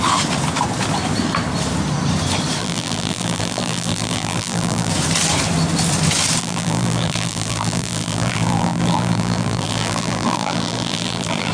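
Small dog growling low and steadily while tugging and shaking a rope toy hanging from a tree, with scattered rustles and scuffs from the rope and its paws on leafy dirt. The growl weakens near the end.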